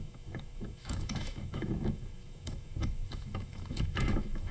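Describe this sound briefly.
Irregular metallic clicks and clinks of a VW manual transmission's shift linkage being worked by hand onto the gear stack.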